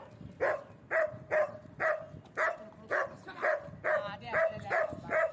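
Shepherd dog barking repeatedly in a rapid, steady series of short barks, about two a second.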